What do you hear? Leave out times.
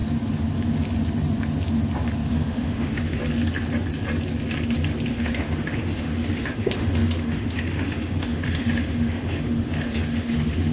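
Hot oil frying in a pan: a steady sizzle with frequent small crackles and pops, over a low steady hum.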